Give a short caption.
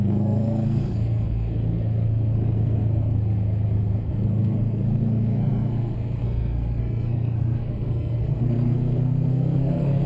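Subaru's engine heard from inside the cabin, pulling up through the revs several times and dropping back between, with steady cruising stretches in between.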